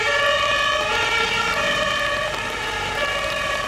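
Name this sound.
fire engine siren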